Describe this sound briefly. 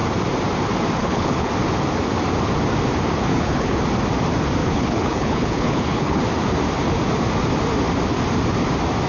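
Niagara Falls at close range: a loud, steady rush of falling and churning water with no let-up.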